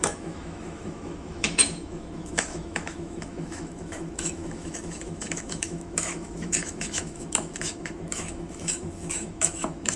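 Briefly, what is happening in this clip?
Metal spoon stirring a thick soy-based dipping sauce in a ceramic bowl, clinking against the bowl's side.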